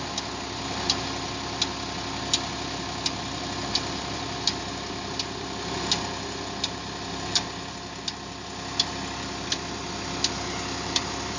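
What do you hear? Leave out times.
Massey Ferguson 260 tractor's three-cylinder diesel engine running steadily under load, driving a tubewell water pump.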